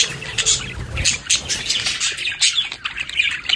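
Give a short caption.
Budgerigars chirping and chattering in a dense run of quick, sharp calls, with a few short low thumps scattered through, and wing flutter as a budgie flies across.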